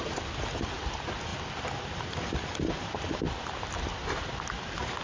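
Dog eating from a wooden bowl close up: irregular wet clicks of chewing and licking and hollow knocks against the wooden bowl, the two loudest knocks about two and a half and three seconds in.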